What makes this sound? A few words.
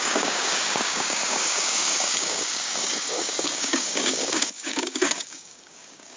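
footsteps, ice auger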